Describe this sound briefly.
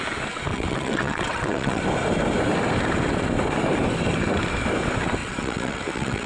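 Wind buffeting an action camera's microphone while an Ibis Mojo HD3 mountain bike rides down a dirt singletrack, with the tyres crunching over dirt and rocks and the bike rattling.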